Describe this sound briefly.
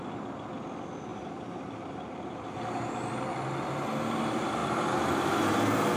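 2004 Pierce Enforcer fire engine's diesel rumbling as it pulls out and accelerates.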